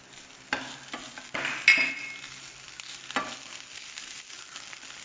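Onion and spice masala sizzling in oil in a non-stick pan as a spatula stirs it, with a few knocks and scrapes of the spatula against the pan, the loudest about one and a half seconds in.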